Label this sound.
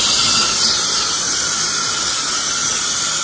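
compressed air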